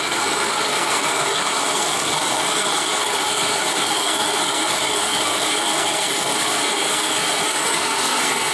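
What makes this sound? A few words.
food processor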